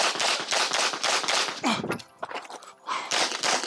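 Pistol shots fired rapidly while shooting a USPSA stage: a quick string of about six shots about a third of a second apart, a pause of about a second, then another fast string.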